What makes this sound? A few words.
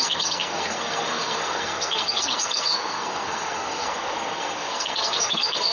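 songbird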